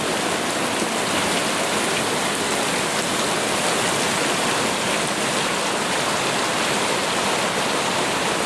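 Mountain creek rapids pouring into a pool: a steady, loud rush of splashing water.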